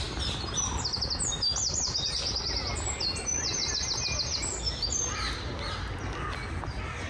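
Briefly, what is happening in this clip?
Songbirds singing: bursts of rapid, high trills come back several times, with scattered chirps in between, over a low, steady background rumble.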